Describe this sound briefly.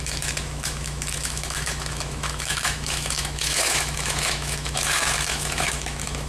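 A 2010-11 Artifacts hockey card pack being opened by hand: the wrapper crinkles and crackles in many small snaps.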